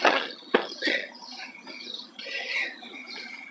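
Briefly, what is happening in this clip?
Birds chirping faintly in the background, short high calls repeating over and over.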